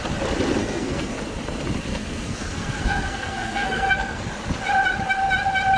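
Mountain bike descending at speed: wind rushing over the camera mic and tyres rumbling on the trail. About two and a half seconds in, a steady, high, buzzing whine from the bike joins it, breaks off briefly, then holds to near the end.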